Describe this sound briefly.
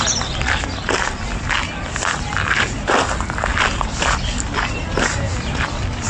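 Footsteps: irregular sharp clicks under a steady outdoor hum, with people's voices in the background.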